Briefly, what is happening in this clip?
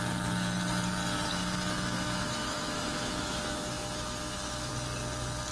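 Water trickling and splashing down a tabletop bamboo cascade fountain, spilling from spout to cup, over a steady low hum from its small electric pump.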